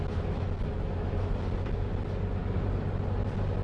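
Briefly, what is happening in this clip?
Volvo B9TL double-decker bus under way, its six-cylinder diesel engine running with notes that shift as it changes gear.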